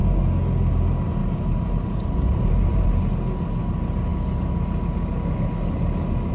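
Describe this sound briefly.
Wheel loader's diesel engine running as it grabs and lifts a large square straw bale, its low rumble swelling and easing with the work.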